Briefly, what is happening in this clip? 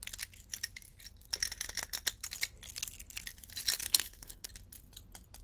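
A chunky gold necklace handled close to the microphone.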